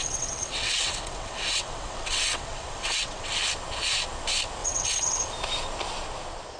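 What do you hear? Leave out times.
Gloved hand brushing snow off a stone grave cross: a dozen or so quick, dry swishing strokes over a low rumble, with two brief high chirps among them.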